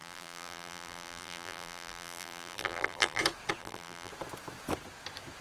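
Padlock being unlocked and lifted off a metal recovery-board mount: a quick string of small metallic clicks and rattles from about two and a half to four and a half seconds in, after a stretch of faint background hiss.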